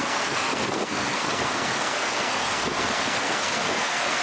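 River water rushing steadily as it spills over a small concrete weir and pours down the rocks below it.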